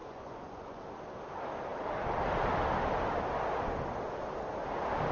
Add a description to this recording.
Wind is gelid and powerful, during a winterly break.